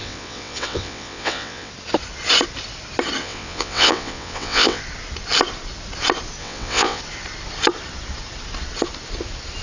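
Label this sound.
knife chopping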